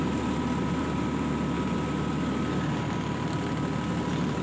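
A tractor-driven mini rice mill running. The belt-driven hulling and polishing machine whirs steadily with a constant high whine over the low, even running of the Powertrac Euro 50 tractor's diesel engine.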